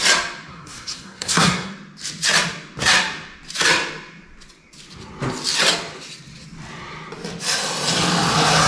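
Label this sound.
joint compound spreading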